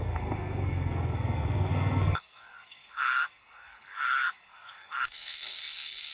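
Crocodile growling low for about two and a half seconds, cutting off abruptly; then a tree frog calling, two louder croaks about a second apart with fainter ones between; then, from about five seconds in, a snake hissing steadily.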